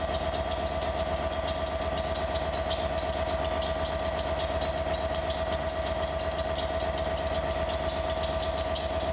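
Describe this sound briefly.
Class 67 diesel-electric locomotive's EMD two-stroke V12 engine idling at a standstill, a steady rumble with a constant high whine over it.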